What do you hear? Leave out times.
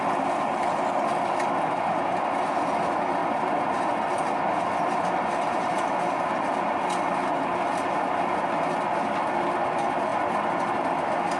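Electric potter's wheel running steadily at speed as a wet clay cylinder is thrown on it, an even machine noise with a faint steady hum.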